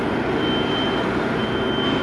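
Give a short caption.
Renfe Cercanías class 450 double-deck electric train moving through the station.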